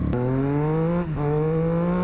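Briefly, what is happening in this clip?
Triumph Street Triple's warmed-up three-cylinder engine pulling away.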